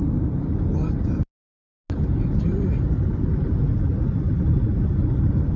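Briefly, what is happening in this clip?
Road and engine noise heard inside a moving car's cabin.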